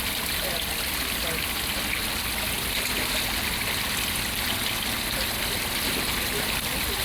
Leuschnerdamm, Engelbecken - indischer Brunnen / indian fountain
indischer Brunnen im Engelbecken, ehemals Luisenstädtischer Kanal.
Der Luisenstädtische Kanal ist ein historischer innerstädtischer Kanal in der Berliner Luisenstadt, der die Spree mit dem Landwehrkanal verband. Er wurde 1852 eröffnet und verlief durch die heutigen Ortsteile Kreuzberg und Mitte. 1926 wurde der Kanal teilweise zugeschüttet und in eine Gartenanlage umgestaltet. Mit dem Mauerbau im Jahr 1961 verlief bis 1989 entlang des nördlichen Teils des Kanals die Grenze zwischen Ost- und West-Berlin. Seit 1991 wird die seit dem Zweiten Weltkrieg zerstörte Gartenanlage abschnittsweise rekonstruiert.
indian fountain at Engelbecken, former Louisenstadt canal